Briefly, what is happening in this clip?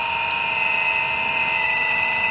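Electric motors of a radio-controlled excavator whining steadily as the arm and bucket work, the pitch dipping and recovering slightly as the load changes.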